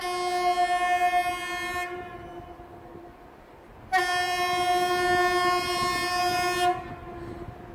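2TE116 diesel locomotive's horn sounding two blasts, a shorter one of about two seconds and then a longer one of about three seconds, each a single steady tone that lingers faintly as it dies away.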